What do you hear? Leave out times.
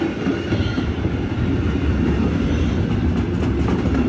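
Freight train of flat wagons rolling past, steel wheels clattering over the rails in a continuous run of clicks.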